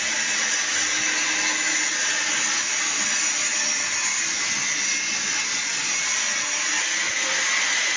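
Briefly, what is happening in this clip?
A handheld power tool running continuously on the frame, a steady high whine over a harsh hiss.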